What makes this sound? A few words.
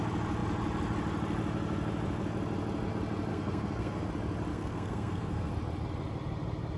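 diesel truck engine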